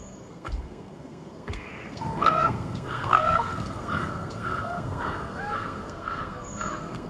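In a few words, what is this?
raven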